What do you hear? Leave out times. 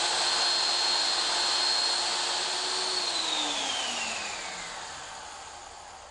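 Magnetic drill motor starting and running steadily with a high whine while its annular cutter bores through steel plate.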